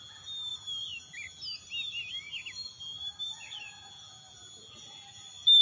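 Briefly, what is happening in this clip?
Oriental magpie-robin (kacer) singing.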